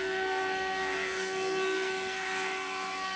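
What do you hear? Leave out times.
Thickness planer running with a steady whine.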